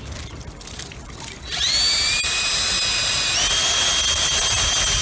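Cordless drill spinning up about one and a half seconds in as it bores a hole through the side of a water-filled cooking pot. Its steady whine steps up in pitch about halfway through, holds, and winds down near the end.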